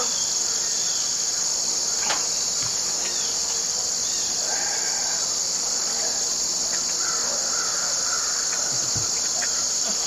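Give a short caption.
Steady, high-pitched chorus of crickets.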